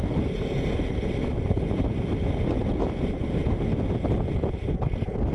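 Wind buffeting the microphone, over the whine of a 1:16-scale RC tank's electric drive motors and gearbox as it climbs a dirt slope.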